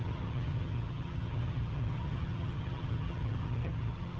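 Mercury Verado four-stroke outboard running steadily with the boat underway: a steady low drone mixed with wind and water noise. A single brief click about three and a half seconds in.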